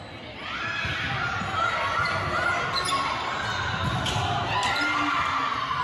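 Spectators murmuring in a large hall, with a few short sharp knocks from play on the court, such as a ball bouncing or players' impacts.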